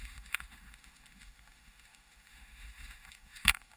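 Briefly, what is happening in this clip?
Snowboard riding through deep powder, heard from a body- or helmet-mounted action camera: a rushing hiss of snow and air that swells and fades, with many sharp knocks and bumps on the camera.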